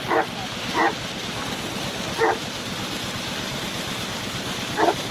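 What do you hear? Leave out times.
A dog barking, seven short single barks at uneven intervals, over the steady rush of water running in an irrigation channel.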